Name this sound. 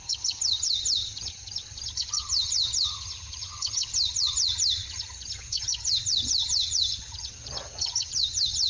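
bird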